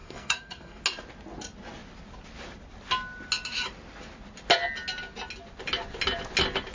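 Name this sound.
metal parts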